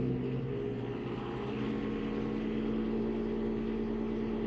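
John Deere tractor's diesel engine running, heard from inside the cab. Its pitch shifts during the first two seconds, then holds steady.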